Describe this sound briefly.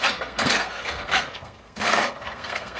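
A fireman's coal shovel scraping and clanking on the footplate of a C56 steam locomotive as coal is fired into the firebox, in several short bursts of metallic scraping and clatter.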